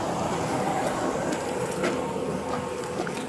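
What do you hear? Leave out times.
Footsteps and the rattle of duty gear picked up by a body-worn camera on a walking officer.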